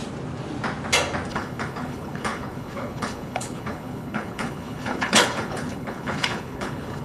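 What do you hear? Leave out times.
Chalk writing on a blackboard: irregular sharp taps and short scrapes as letters and numbers are chalked up, over a faint steady hum.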